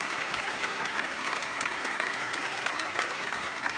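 Audience applauding: dense, steady clapping with many sharp individual claps.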